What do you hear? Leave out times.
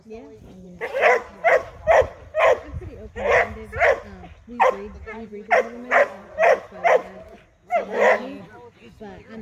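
Young Airedale terrier barking repeatedly at a helper's bite pillow during bite-work training, about fifteen sharp barks in uneven bursts with short pauses between them.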